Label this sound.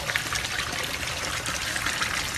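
pond water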